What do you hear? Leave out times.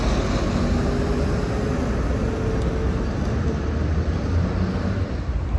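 Alstom Citadis tram running along the street, a low rumble with a faint motor whine, gradually fading as it moves away.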